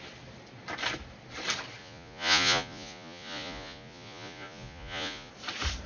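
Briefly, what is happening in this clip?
Shovel scraping and a pickaxe striking a rocky earth floor.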